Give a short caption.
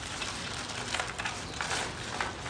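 Ping pong balls being handled and loaded into a shirt front: scattered quiet light clicks and taps as the plastic balls knock together.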